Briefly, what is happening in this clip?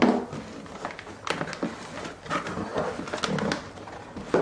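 A cardboard shipping box being opened by hand: packing tape picked at and peeled off, cardboard flaps rustling, and the box scraping and knocking on the work mat in irregular bursts.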